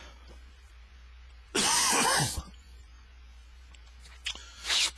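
A man coughs once, loudly and briefly, about two seconds in, followed by two short, softer sounds near the end.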